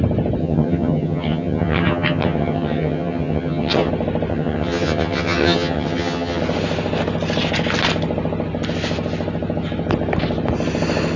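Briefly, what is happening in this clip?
A steady low hum throughout.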